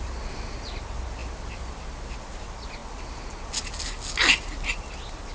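A Pomeranian gives one short, sharp yip that falls in pitch about four and a half seconds in, over a low steady rumble and faint scattered chirps.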